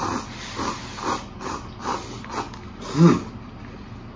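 People slurping and chewing instant cup ramen noodles from chopsticks, in short breathy bursts about every half second. About three seconds in, a louder short voiced 'mm' sound rises and falls.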